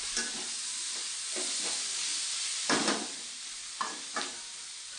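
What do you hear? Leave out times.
Chopped onion, capsicum and tomato sizzling in hot oil in an aluminium kadai while a metal spatula stirs them, with frequent clicks and scrapes of the spatula against the pan.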